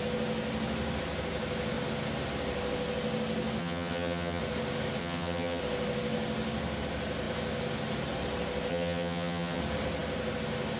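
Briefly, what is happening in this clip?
End mill in a Kitamura Mycenter-4XiF vertical machining center high-feed milling a pocket in SKD11 tool steel hardened to HRC55: a steady hiss over a constant mid-pitched tone.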